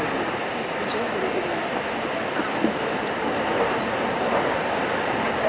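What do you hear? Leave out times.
Electric commuter train pulling away in a tunnel: its traction motors whine.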